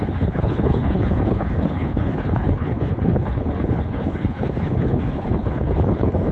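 Shantui DH17-C2 crawler bulldozer working: its diesel engine runs steadily and loudly with a low rumble as the blade pushes a pile of broken rock.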